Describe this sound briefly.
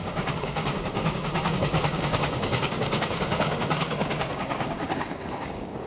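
NSW 59 class steam locomotive 5910 working past with its train: loud exhaust and the rattle of carriage wheels over the rail joints.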